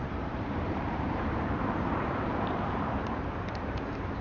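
Steady city road-traffic noise, swelling briefly about two seconds in as a vehicle passes.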